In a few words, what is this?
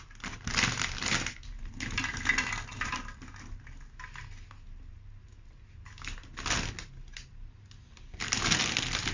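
snack bag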